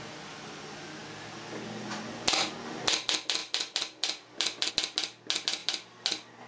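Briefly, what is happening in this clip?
Nail gun firing brads through pine slats into a wooden panel: single sharp shots and quick runs of several shots in a row, with knocks of wood being handled between them.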